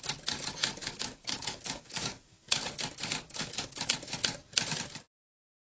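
Typewriter typing: a rapid run of keystrokes with a short break about halfway, stopping about a second before the end.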